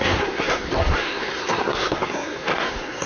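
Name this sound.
footsteps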